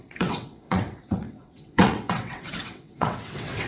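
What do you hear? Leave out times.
Steel spoon scraping and clinking against a stainless steel bowl while stirring chicken in a thick yogurt marinade, in irregular strokes.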